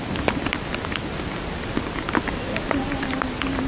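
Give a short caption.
Irregular small clicks and ticks, scattered unevenly and fairly quiet.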